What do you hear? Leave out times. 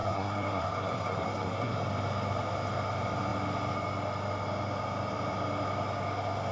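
Electric sugarcane juice extractor's motor running with a steady hum.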